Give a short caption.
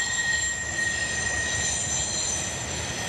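Intermodal freight train rolling past: a steady rumble of wheels on rail.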